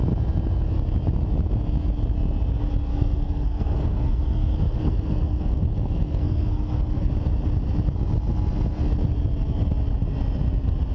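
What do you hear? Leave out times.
Kawasaki Ninja 300 parallel-twin engine running at a steady cruising speed, heard from a camera mounted on the fuel tank, with a heavy low rumble of wind on the microphone.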